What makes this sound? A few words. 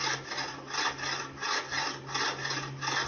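hand tool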